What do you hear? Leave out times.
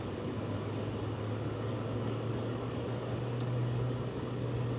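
Steady drone of a Fokker 50's twin turboprop engines and propellers heard from the cockpit, a low hum that wavers and swells.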